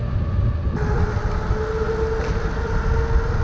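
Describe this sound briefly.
Wind rumbling on the microphone during a bike ride on a road.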